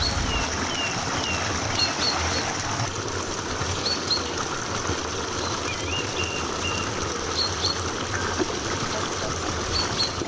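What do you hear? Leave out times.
Water running and trickling in a stone channel while rice is rinsed and drained in a metal basin, with small birds chirping again and again.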